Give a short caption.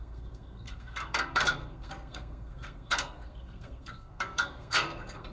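Small ratchet wrench clicking in quick runs while nuts on a steel U-bolt clamp are tightened, with scattered sharp metallic clinks from the wrench and hardware being handled.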